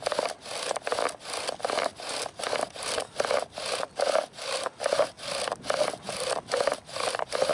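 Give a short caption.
Bow drill in steady use.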